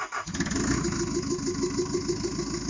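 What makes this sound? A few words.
diesel engine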